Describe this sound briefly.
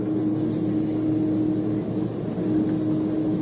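Steady cabin drone of a jet airliner taxiing, heard from inside the cabin, with a steady hum running through it that drops out briefly a couple of times.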